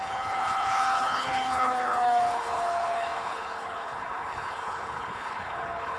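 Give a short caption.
Whine of the electric motor and 7x5 propeller of a foam RC Eurofighter Typhoon jet model in flight.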